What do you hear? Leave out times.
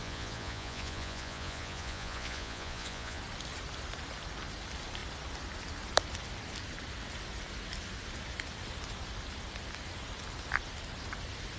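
Steady rain falling, an even hiss with a few sharper single drop hits standing out now and then.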